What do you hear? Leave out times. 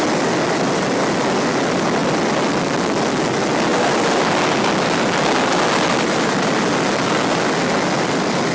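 Steady rush of air around a DG1000 two-seat glider in flight, heard from inside the cockpit.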